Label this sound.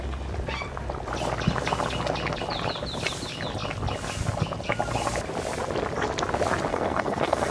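rooster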